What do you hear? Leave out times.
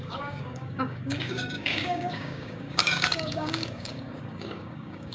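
Two people eating noodles from bowls: spoons clink against the bowls, with chewing and a few short wavering hums of enjoyment.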